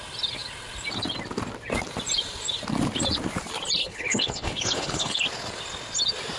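Sound of a vinyl inflatable dragon being squashed and deflated, played back at ten times speed: a rapid jumble of high squeaky chirps, short rubbing squeals and scattered knocks.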